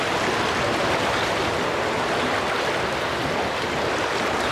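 Stream water rushing, a loud, steady, even hiss of running water.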